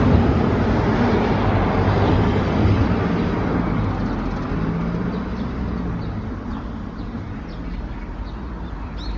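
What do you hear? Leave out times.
A vehicle passes.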